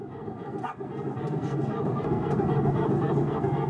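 An airliner's hydraulic power transfer unit barking: a loud, rapidly pulsing growl over a low hum that builds over the first second or so, heard from inside the cabin. It is the sign of the hydraulic system pressurizing on engine start.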